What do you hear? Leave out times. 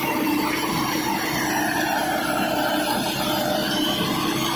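Diesel engines of a JCB tracked excavator and a Ford farm tractor running together, a steady engine drone with a constant hum, as the stuck tractor is worked free of the mud.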